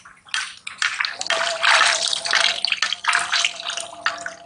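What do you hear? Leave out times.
Water splashing and sloshing in short separate bursts as a man wades through a shallow, weed-covered pond and reaches down into the water. A quick run of sharp clicks opens it.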